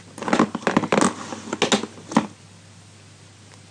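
About seven sharp clicks and rustles as rubber loom bands and their plastic clip are handled and pulled, stopping about two and a half seconds in.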